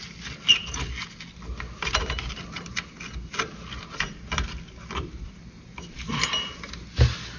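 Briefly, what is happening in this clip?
Irregular light metal clicks and scrapes of a hand tool and the self-adjuster lever working against a drum brake's star wheel adjuster.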